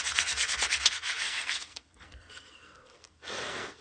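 Sandpaper rubbed by hand in rapid back-and-forth strokes over a carved pine board for about two seconds, then stopping. A brief, softer rush of noise follows near the end.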